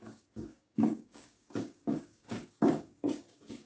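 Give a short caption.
Wooden spoon beating thick cornmeal cake batter in a metal mixing bowl as flour is worked in.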